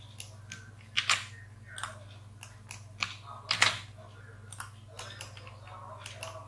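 Irregular clicks and taps of a computer mouse and keyboard, well over a dozen, the loudest about one and a half and three and a half seconds in, over a steady low hum.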